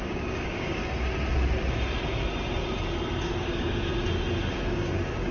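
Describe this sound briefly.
A steady mechanical hum over a low rumble.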